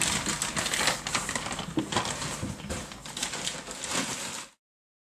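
Packaging being crumpled and handled by hand: a dense crinkling rustle that cuts off suddenly near the end.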